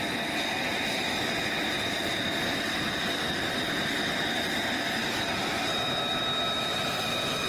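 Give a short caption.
F-35B Lightning II's jet engine running on the ground: a steady high whine over a continuous rush of noise.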